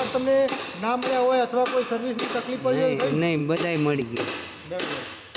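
Hammer striking metal in repeated sharp, ringing blows, roughly two a second, during repair work on a power weeder. Men's voices talk underneath.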